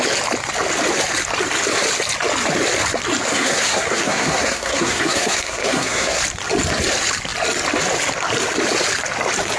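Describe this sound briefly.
Continuous irregular splashing of legs wading through shallow floodwater, as a dog trots along the flooded lane.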